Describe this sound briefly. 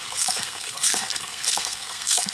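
A stream trickling steadily, with a large knife chopping on a wooden log-slice cutting board.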